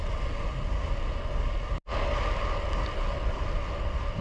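Wind rushing over the microphone and the steady hum of gravel-bike tyres rolling on the road while riding. The sound drops out for an instant about two seconds in.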